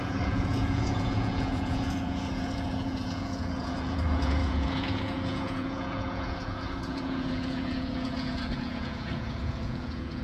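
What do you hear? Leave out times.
Phantom ultralight's engine and propeller droning steadily as it flies around overhead. The drone fades and drops in pitch as the plane moves off.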